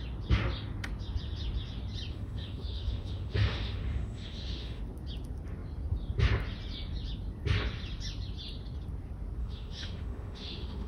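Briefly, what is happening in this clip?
Small birds chirping in the background, in short repeated bursts of high calls. Under them runs a low rumble of wind on the microphone, with a few louder gusts.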